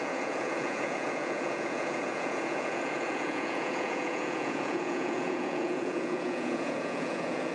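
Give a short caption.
Engine-driven tree-crew machinery running steadily.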